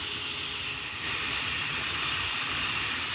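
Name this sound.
freight train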